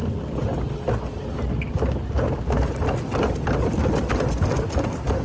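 Boat under way on choppy water: wind buffeting the microphone over a low rumble, with a run of irregular splashes and slaps of water from about a second in.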